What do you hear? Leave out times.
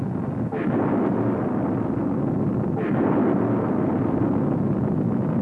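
Deep, dense rumbling like thunder.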